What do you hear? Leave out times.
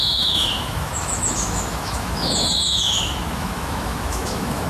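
Birds chirping over steady rain.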